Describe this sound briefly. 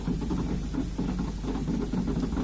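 Pigeons pecking seed off a windowsill: a quick, irregular patter of small taps.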